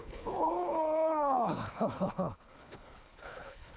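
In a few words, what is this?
bicycle brakes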